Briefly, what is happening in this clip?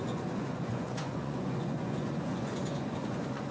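Coach engine and road noise heard from inside the cabin while driving, the engine note shifting up and down as the coach speeds up and slows.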